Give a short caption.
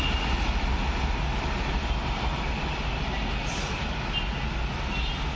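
Express passenger train's coaches rolling past close by at speed, a loud steady rush of wheels on rail.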